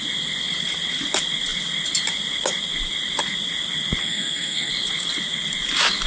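Insect chorus with steady high-pitched trilling, and about five sharp clicks scattered through it, the loudest about two seconds in.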